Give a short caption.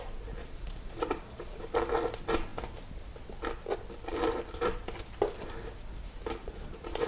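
Waxed polyester macramé cords rustling and rubbing through the fingers as small knots are tied and pulled tight, in faint, irregular short bursts.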